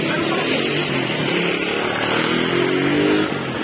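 A large intercity coach passing close by: the steady drone of its diesel engine over tyre and road noise, the engine note climbing a little as it goes.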